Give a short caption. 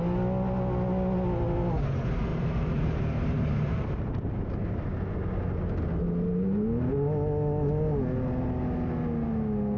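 Can-Am Maverick X3 side-by-side's three-cylinder engine pulling around a dirt track.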